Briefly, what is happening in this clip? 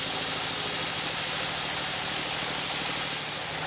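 Bandsaw mill running loud and steady as its blade cuts through a large teak log, with the steady hum of its drive running underneath.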